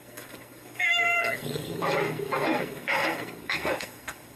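Fierce feral cat giving a short, flat-pitched cry about a second in as a leather-gloved hand handles it, followed by several softer noisy sounds and a sharp click near the end.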